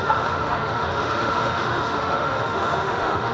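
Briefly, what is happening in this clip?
A radio-controlled model Oakley lifeboat's drive motor running with a steady whine, water rushing and splashing past the hull, heard from on board.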